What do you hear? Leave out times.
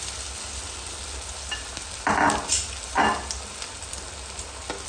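Batter-coated potato slices sizzling in hot oil, with a steady hiss and scattered crackles.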